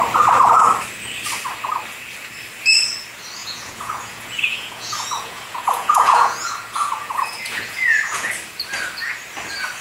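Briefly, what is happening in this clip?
Natural field recording of several birds calling.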